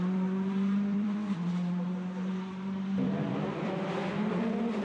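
Subaru Impreza WRC S14's turbocharged flat-four rally engine running hard at high revs, its note shifting about one and a half seconds in. A little after three seconds the sound changes abruptly to another stretch of the same engine, its pitch wavering up and down.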